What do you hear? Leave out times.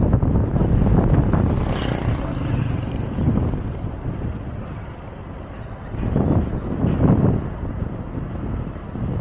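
Moving road vehicle's running noise mixed with wind rumbling on the microphone, its loudness rising and falling, with passing traffic on a city road.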